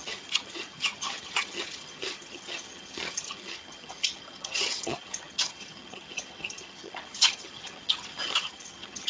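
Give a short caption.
Close-miked eating of spicy instant noodles: chewing with an irregular stream of wet mouth smacks and sharp clicks. A faint steady high whine runs underneath.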